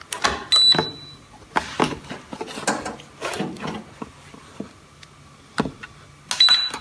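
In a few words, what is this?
battery charger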